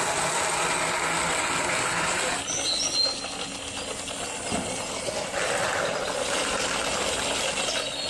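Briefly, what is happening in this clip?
Plastic toy vehicles pushed by hand along a toy road, their plastic wheels and gearing rattling as they roll.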